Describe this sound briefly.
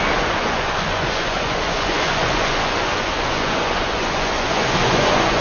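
Ocean surf washing steadily, swelling and easing gently.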